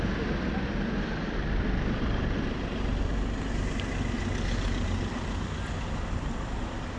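Steady road and wind noise from riding along a street: a low rumble with a hiss over it, without a clear engine note.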